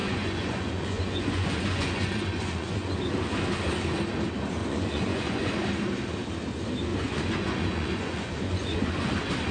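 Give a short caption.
Freight train of covered hopper cars rolling past close by.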